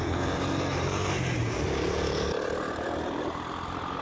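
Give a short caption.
Steady running noise of a moving vehicle on a dirt and gravel road: engine rumble with tyre and road noise.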